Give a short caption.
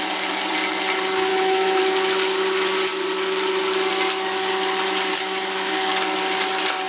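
Homemade vacuum cleaner's small motor and fan running steadily, a hum with a noisy rush of air, with scattered light ticks as paper scraps are sucked into the hose.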